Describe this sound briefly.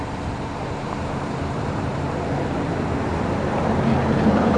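A road vehicle passing.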